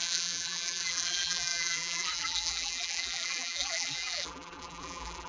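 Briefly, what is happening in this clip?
A cutoff tool's thin cutoff wheel running at speed and cutting into the cast-aluminum shelf inside a GM 8.1 intake manifold, with a steady high whine over harsh grinding noise.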